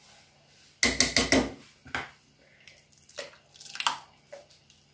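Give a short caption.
Steel ladle clinking and scraping against a metal kadhai as cream is stirred into thick dal.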